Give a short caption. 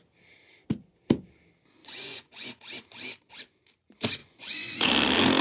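Cordless impact driver driving stainless steel screws into a deck board.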